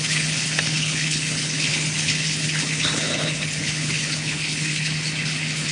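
Steady rain falling on a swimming pool and patio: an even, constant hiss, with a low steady hum underneath.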